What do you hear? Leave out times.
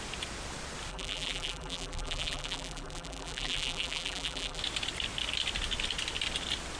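Computer keyboard typing: quick runs of keystrokes in bursts with short pauses between them.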